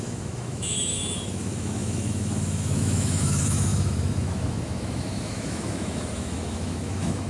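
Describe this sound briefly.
Road traffic.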